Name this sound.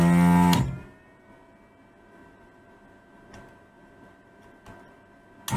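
desoldering pump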